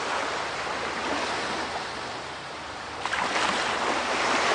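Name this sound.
ocean surf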